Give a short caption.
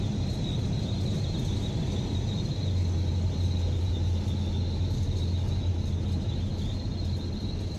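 Cab interior of a 2021 Peterbilt 337 truck cruising down the road: its PACCAR diesel engine runs steadily with tyre and road noise.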